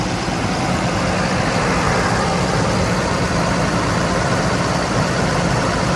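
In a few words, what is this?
engine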